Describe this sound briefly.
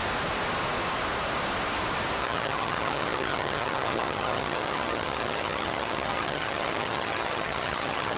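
Soyuz-U rocket's engines at liftoff and climb-out: a steady, loud rushing noise.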